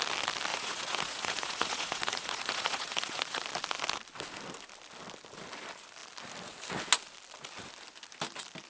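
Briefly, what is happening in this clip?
Heavy snowfall hitting the tent fabric and the ground around it: a steady dense hiss of fine taps.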